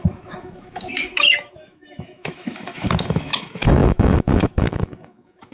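A few short, high chirps from zebra finches in a cage about a second in, then loud rustling bursts of the camera being handled close to the microphone.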